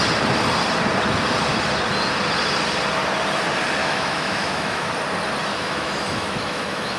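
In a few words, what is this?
engineering machinery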